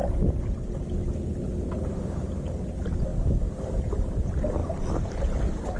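Steady low rumble of wind on the microphone and sea washing among breakwater tetrapods, with a few faint ticks.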